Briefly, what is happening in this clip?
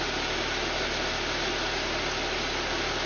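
Parked fire apparatus idling, heard from inside the cab: a steady, even engine and fan hum with no change.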